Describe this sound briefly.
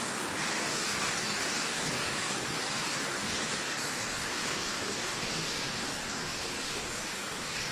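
Whitewater of a river in flood rushing and churning in big waves around a kayak, heard from a camera on the boat, with a steady loud wash of water and spray.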